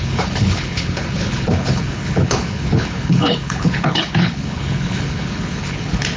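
Meat cleaver chopping raw chicken on a wooden chopping board: a run of irregular sharp knocks, bunched between about one and a half and four and a half seconds in, with one more near the end, over a steady low hum.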